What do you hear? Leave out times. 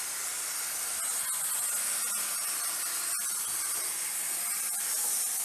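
Wood-Mizer LT15 Go portable bandsaw mill running loud and steady, its engine and spinning band blade making a constant noise. A few sharp wooden knocks come over it as cut boards are handled.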